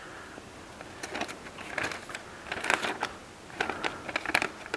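Paper rustling as a folded instruction sheet is handled and opened: light, crackly rustles in a few short bursts.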